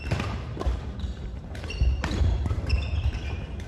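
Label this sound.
shoe squeak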